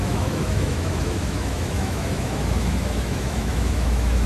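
Steady rushing background noise with a low rumble underneath: the ambience around an indoor display pond.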